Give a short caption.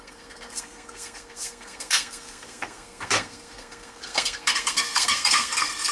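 Stirring gravy in a pot on the stove: a utensil clinks against the pot a few times.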